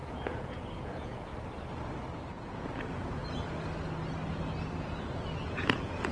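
Outdoor ambience: a steady low rumble of distant traffic, with a faint hum rising out of it for a couple of seconds in the middle, a few faint bird chirps, and two sharp clicks near the end.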